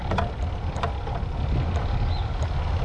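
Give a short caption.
Steady low rumble of wind on the microphone and bicycle tyres rolling on a concrete path, with occasional light clicks.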